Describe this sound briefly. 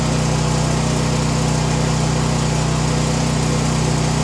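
Champion 7000/9000-watt dual-fuel portable generator running steadily under electrical load, a loud, even engine hum.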